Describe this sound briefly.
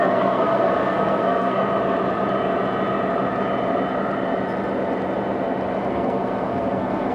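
G scale model freight train, hauled by a pair of USA Trains SD70MAC locomotives, rolling steadily along garden track: a continuous hum and rumble of wheels on rail that slowly fades.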